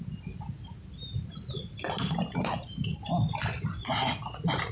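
Irregular small splashes and rustles as a fishing handline is pulled in by hand and a small fish comes up at the surface. They start about two seconds in, after near silence.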